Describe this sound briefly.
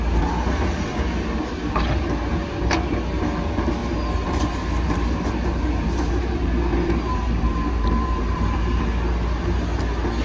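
JCB backhoe loader's diesel engine running steadily under load while the backhoe arm swings, dumps soil into a dump truck bed and digs back into the pile. A thin whine comes and goes, and there are several sharp clunks.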